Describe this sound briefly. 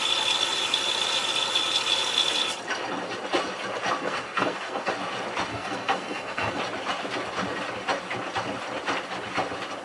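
Miele Touchtronic W3033 front-loading washer taking in water: a steady rushing hiss with a high whine as water sprays into the drum, over the clicking and rattling of the turning drum and load.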